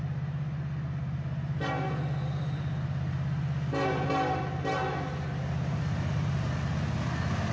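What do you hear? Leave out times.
A freight train rolling past.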